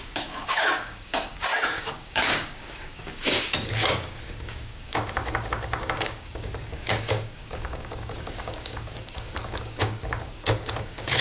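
Key blank being wiggled and worked in an Asec profile lock cylinder clamped in a bench vise, with irregular metallic clicks and knocks as it is turned against the pins to raise impression marks. The loudest knock comes near the end.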